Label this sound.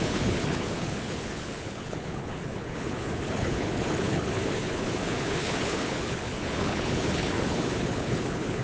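ocean waves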